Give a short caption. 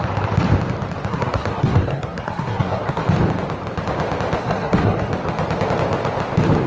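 Ground-level firecracker battery (batteria) going off: a continuous rapid crackle of bangs like machine-gun fire.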